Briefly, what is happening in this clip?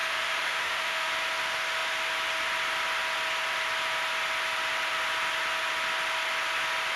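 HobbyZone Super Cub's electric motor and propeller running at a steady cruise throttle, heard from a camera on the airframe. A constant whine of several steady tones sits over a loud rush of air and propeller.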